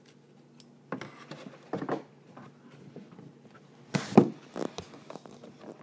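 Handling noises: short rustles, scrapes and knocks as hands and forceps work a tarantula's silk egg sac over a cardboard box, the loudest knock about four seconds in.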